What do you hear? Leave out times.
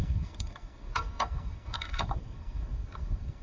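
Claw hammer driving a nail into a wooden rim board.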